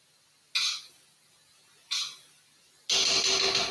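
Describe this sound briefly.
Kitchen clatter at a counter.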